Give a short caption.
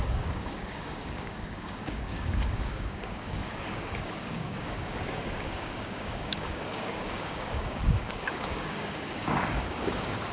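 Outdoor wind blowing on the microphone: a steady rush with low rumbling gusts and a few faint clicks.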